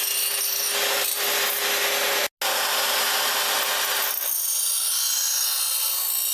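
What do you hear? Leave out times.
Foley single-blade relief grinder's abrasive wheel grinding the relief on the blades of a Toro 11-blade greens mower reel: a steady hiss of metal on stone over a constant motor hum.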